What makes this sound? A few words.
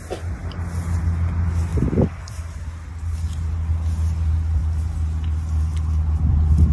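hum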